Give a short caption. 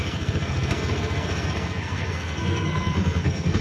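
Auto-rickshaw engine running with a steady, rapidly pulsing rumble and road noise, heard from the open passenger compartment in the back.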